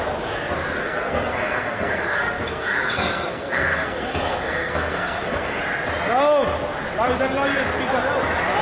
Crawford Meat Market Bombay
Ambiance intérieur - marché aux viandes